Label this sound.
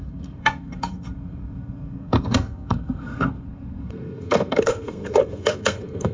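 wooden spoon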